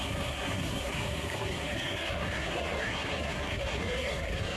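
BM 73 electric multiple unit slowing as it pulls in along the platform, its traction motors giving a whine that falls steadily in pitch, over the low rumble of the running train.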